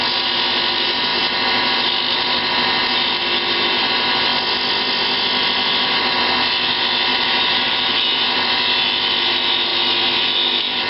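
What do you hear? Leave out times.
Wood lathe running with a steady motor whine as a hand-held turning tool cuts a small Honduran mahogany ear plug down to its final shape.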